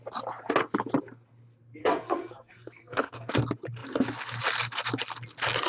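Foil card-pack wrappers from a Bowman Platinum box crinkling and tearing as the packs are handled and ripped open, in irregular bursts of rustling and sharp crackles with a brief pause early on. A low steady hum runs underneath.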